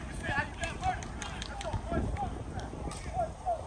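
Indistinct voices of players and coaches calling out across a football practice field, with wind rumbling on the microphone and a few light knocks.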